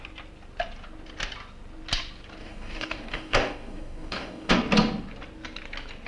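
Irregular metallic clicks and clunks of a 35 mm cinema projector being loaded by hand: a film reel set on the upper spool and the upper magazine door shut, with the loudest clunks about four and a half seconds in.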